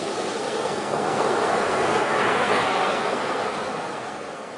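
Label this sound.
sea waves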